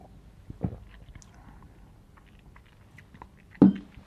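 A man sipping beer from a glass and swallowing: quiet mouth and swallowing sounds, with a brief louder one about a second in and another just before the end.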